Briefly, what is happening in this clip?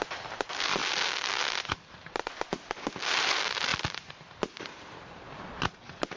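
Aerial fireworks going off in quick succession: a rapid, irregular string of sharp bangs and pops from launches and bursting shells.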